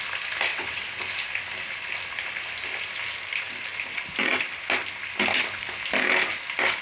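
Sliced onions sizzling as they drop into hot oil and ghee in a metal kadai. A steel spoon stirs them, with several louder scraping strokes in the second half.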